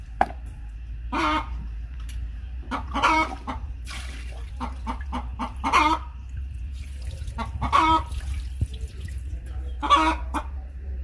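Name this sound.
chicken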